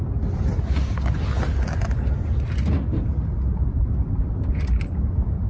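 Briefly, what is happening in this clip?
Rabbits feeding and shifting about in a wooden hutch: scattered soft clicks and rustles of hay and paws on the boards, over a steady low rumble.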